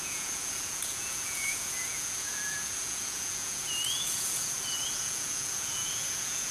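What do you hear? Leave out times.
A steady high-pitched insect drone with scattered short bird chirps and a few quick falling whistled calls.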